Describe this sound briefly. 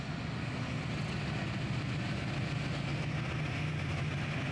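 Diesel-electric locomotive hauling an intercity passenger train through the station.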